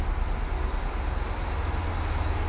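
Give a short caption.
Steady rumble of a vehicle travelling along the road, heavy in the low end.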